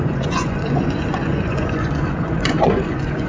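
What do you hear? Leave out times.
Slotted wooden spatula stirring thick curry in a small frying pan.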